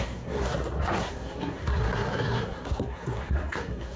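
Soft rustling and a few light knocks as a person shifts her body on the floor close to the microphone.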